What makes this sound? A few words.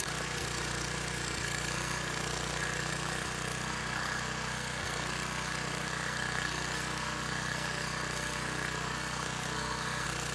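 pressure washer engine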